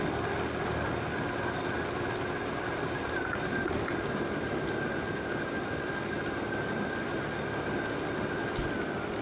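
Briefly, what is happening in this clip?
Robot vacuum running as it moves across the floor: a steady motor hum with a high whine over it, broken by a few sharp knocks.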